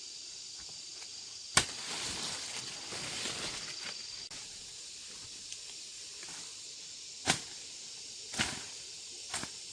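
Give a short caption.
Machete chopping sugar cane stalks: about a dozen sharp single chops at irregular intervals, with rustling of the cane leaves as stalks are pulled and fall.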